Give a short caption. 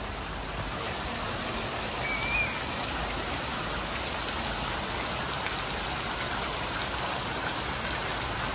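Water spilling and dripping from the paddles of a large waterwheel: a steady splashing patter much like rain.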